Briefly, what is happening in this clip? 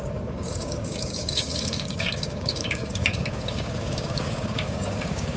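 Whole spices frying in hot oil in a large aluminium pot over a gas burner.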